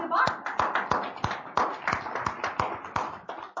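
Steady rhythmic hand clapping, about three claps a second, ten claps in all.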